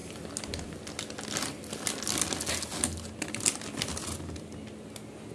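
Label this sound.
plastic packet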